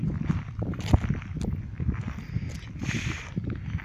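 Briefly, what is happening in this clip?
Footsteps and rustling on a dry, grassy slope: irregular crunches and knocks over a low rumble.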